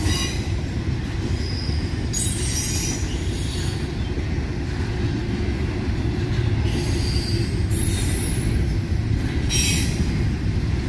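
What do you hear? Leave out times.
Double-stack intermodal freight train rolling past: a steady low rumble of the wheels on the rails.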